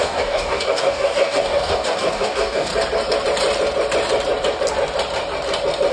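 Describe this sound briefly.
Toy Christmas train running around its track under the tree.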